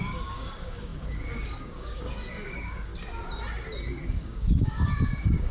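Birds singing, one of them repeating a short high note that slides downward, about three times a second from about one and a half seconds in. A few loud low thumps come near the end.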